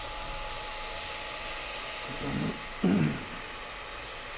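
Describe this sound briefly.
Chicken frying in oil and masala in an aluminium pot on a gas burner, a steady rushing sizzle, with a silicone spatula stirring and scraping the pot now and then.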